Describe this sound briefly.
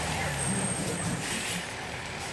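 Fire engine pulling up: its engine note drops as the truck slows.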